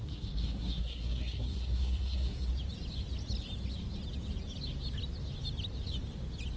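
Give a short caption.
Many small birds chirping and twittering without a break, over a steady low rumble.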